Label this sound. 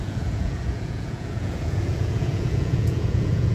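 air handler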